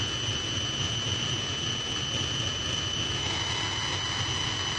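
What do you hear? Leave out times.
Turbine helicopter running on the ground with a steady high-pitched whine.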